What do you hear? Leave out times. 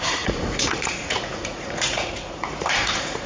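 Irregular short, sharp clicks and crackles, a dozen or more scattered through.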